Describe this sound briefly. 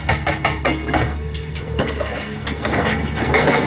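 Heavy diesel machinery running steadily, with stretches of rapid, rhythmic mechanical clattering and knocking.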